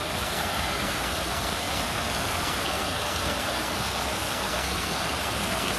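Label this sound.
fountain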